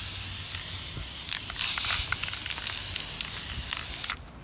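Aerosol spray-paint can spraying paint in one long steady hiss that cuts off near the end.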